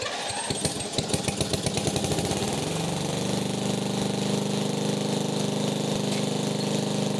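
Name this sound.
lawn tractor engine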